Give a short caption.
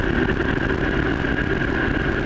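Motorcycle riding downhill on a wet dirt road: a steady drone of engine and wind noise that holds an even pitch and level throughout.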